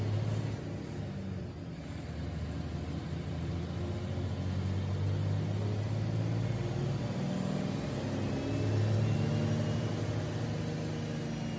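Diesel engine of a coach bus heard from inside the driver's cab, pulling steadily at highway speed with a low drone and road noise; it eases off briefly about one and a half seconds in, then builds again, loudest around nine and a half seconds in.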